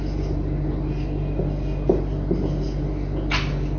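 Whiteboard marker being used: faint strokes and soft taps as a word is finished and underlined, with one short scratchy stroke about three and a half seconds in, over a steady low hum.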